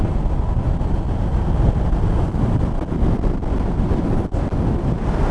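Wind rush on the microphone and road noise from a Honda Hornet 600 motorcycle riding at speed, a steady rushing that sits mostly low, with a brief dropout about four and a half seconds in where the footage is cut.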